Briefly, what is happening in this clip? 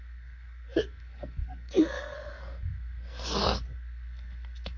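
A woman sneezing in an allergy fit brought on by pollen.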